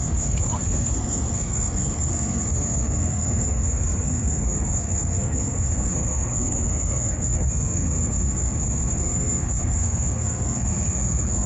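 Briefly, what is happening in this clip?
Steady, high-pitched insect chorus, a continuous finely pulsing trill, over a low rumble.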